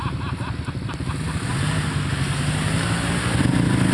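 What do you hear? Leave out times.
Engine of a Yamaha Rhino side-by-side off-road vehicle running and getting steadily louder.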